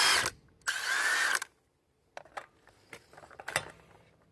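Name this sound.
impact driver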